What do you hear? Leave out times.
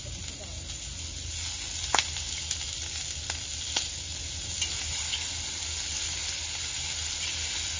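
Thick slices of pork belly sizzling on a hot black griddle pan.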